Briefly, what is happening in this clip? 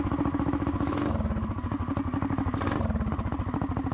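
Coleman RB200 mini bike's single-cylinder four-stroke engine running at a steady idle, with its Mikuni carburetor's mixture screw just set one turn out to lean a rich, sooty mixture.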